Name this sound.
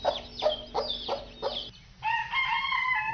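chicks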